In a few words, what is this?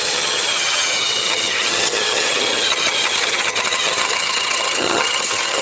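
power drill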